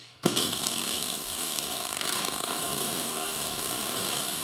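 Electric arc welding on steel: the arc strikes about three-quarters of half a second in and then crackles and hisses steadily.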